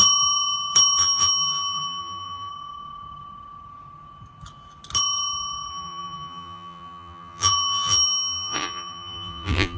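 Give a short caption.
Chrome desk service bell struck again and again by a cat's paw, each ding ringing out and slowly fading; a cat rings it this way to ask for a treat.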